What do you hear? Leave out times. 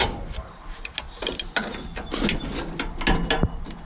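Irregular light metallic clicks, clinks and rattles of steel being handled: a steel bar and the drive chains and fittings on the pickup side of a Welger round baler.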